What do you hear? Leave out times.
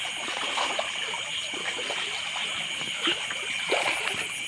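Water splashing and sloshing in irregular bursts as someone wades along a shallow stream, over a steady high-pitched drone.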